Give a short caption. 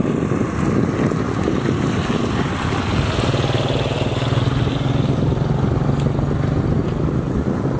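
A motor vehicle's engine running under a dense rumble.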